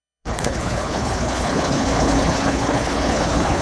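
Steady rumble of urban traffic noise that cuts in about half a second in, with a steady droning hum joining about two seconds in.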